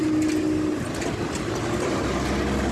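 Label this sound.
level crossing barrier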